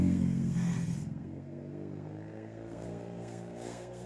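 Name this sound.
vehicle engine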